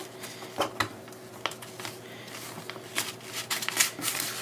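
A paper leaflet and a fabric carrying bag rustling as they are handled, with a string of short scrapes and light taps that come thickest about three seconds in.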